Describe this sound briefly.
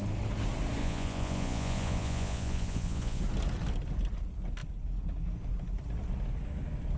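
Toyota Land Cruiser KZJ78's 1KZ-T 3.0-litre turbo diesel engine running under load, heard from inside the cab, its pitch rising and falling as the revs change. Tyres churn and splash through wet mud and puddles, a rushing noise that swells at times.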